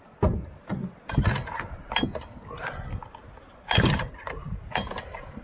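Scattered knocks and clatters, then near the end a small outboard motor starts and runs steadily with a buzzing drone.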